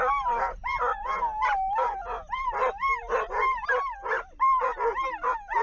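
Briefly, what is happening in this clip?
Two German shorthaired pointers howling, whining and yipping without a break, their wavering cries overlapping inside a car. It is the excited noise they make on arriving for a walk.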